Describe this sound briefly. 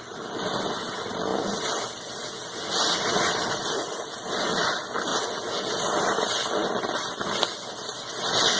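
A sponge soaked in foamy pine cleaner being squeezed over and over in gloved hands: wet squelching and crackling suds, coming in uneven squeezes.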